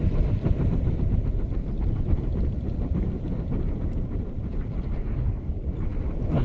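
Wind buffeting the microphone: a steady low rumble. Faint handling knocks run through it.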